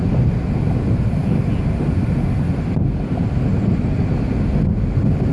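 Distant fireworks banging three times, about two seconds apart starting midway, over a steady low rumble of wind on the microphone.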